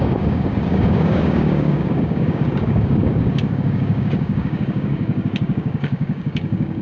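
Motorcycle engine running while riding, with wind buffeting the microphone; as the wind eases in the second half, the engine's steady pulsing throb comes through more plainly.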